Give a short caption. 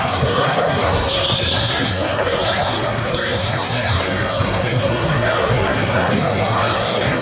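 Basketballs bouncing on a hardwood gym floor, steady throughout, with indistinct voices of players echoing in a large gym.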